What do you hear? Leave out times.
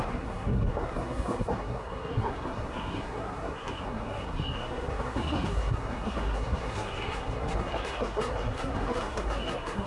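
Passenger train running on jointed track, heard from an open coach door: wheels rumbling and clattering.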